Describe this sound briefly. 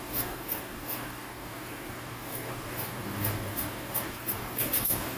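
Ordinary household scissors snipping through T-shirt fabric.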